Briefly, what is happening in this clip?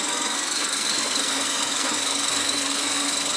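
Small electric grain mill running steadily with a constant high whine as it grinds dried corn kernels into meal. Its loudness steps down and back up a few times.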